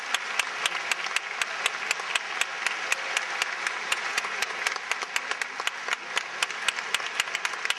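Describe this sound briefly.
A large audience applauding.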